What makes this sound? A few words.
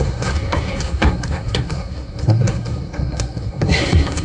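supply line fitting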